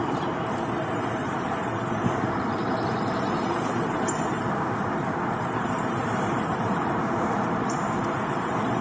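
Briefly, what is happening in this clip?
Steady outdoor nature ambience.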